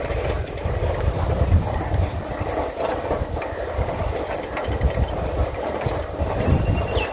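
Wind buffeting the microphone in low gusts over the rattle and road noise of a moving bicycle on asphalt.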